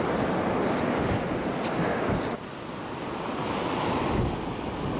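Wind rushing over the microphone of a camera worn while riding: a steady noisy rush that drops off suddenly about two and a half seconds in, then builds again.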